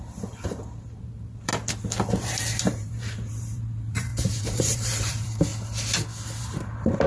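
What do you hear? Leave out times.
Irregular clicks, taps and knocks from handling, over a low steady hum.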